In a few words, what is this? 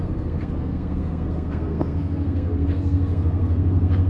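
ship engine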